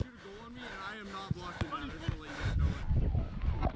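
Voices calling across an outdoor pickup soccer game, with a few sharp knocks. About two-thirds of the way in there is a spell of low rumbling from the action camera being handled.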